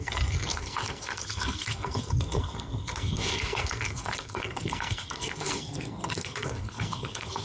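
Dog eating wet porridge from a metal bucket, with a run of irregular wet smacks and small clicks as it chews and laps.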